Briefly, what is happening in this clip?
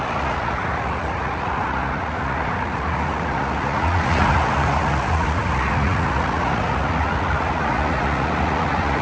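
Steady city road traffic: a continuous wash of passing cars with a low rumble.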